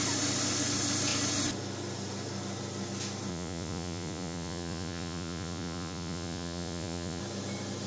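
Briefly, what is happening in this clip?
Benchtop CNC milling machine running.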